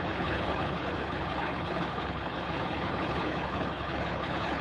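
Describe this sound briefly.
A heavy vehicle's engine idling steadily.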